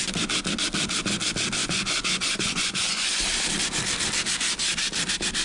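100-grit sandpaper on a hand sanding block rubbing rapidly back and forth over cured steel epoxy filler and bare metal, in quick, even strokes. The epoxy patch plugging an old spoiler hole is being sanded down smooth.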